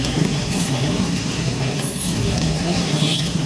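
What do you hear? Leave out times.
Road traffic noise heard from a car driving through city traffic: a steady mix of engine and tyre noise.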